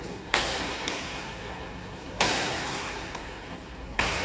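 Badminton rackets striking shuttlecocks: three sharp hits about two seconds apart, with a weaker tap between the first two, each echoing briefly in a large hall.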